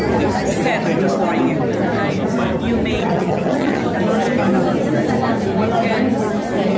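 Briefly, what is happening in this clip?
Many people talking at once in small groups around tables in a large hall: a steady hubbub of overlapping conversations, no single voice standing out.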